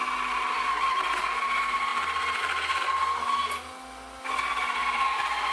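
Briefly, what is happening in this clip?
Cordless drill spinning a small high-speed-steel circular saw blade on a mandrel, cutting through a plastic panel.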